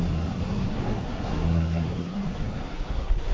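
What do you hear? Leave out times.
Azimut flybridge motor yacht's engines running at speed, a low steady hum over the rush of its wake and the breaking waves.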